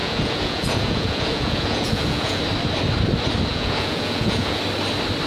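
Loud, steady din of factory machinery: a constant high whine over a dense, uneven rattle.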